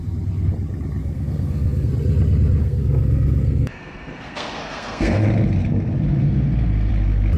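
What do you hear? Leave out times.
Dodge Charger Scat Pack's 6.4-litre 392 Hemi V8, exhaust open with the mid-muffler deleted, starting up.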